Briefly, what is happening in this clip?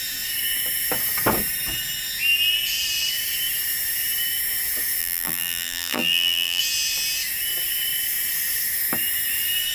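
Night insect chorus: a steady high-pitched shrill.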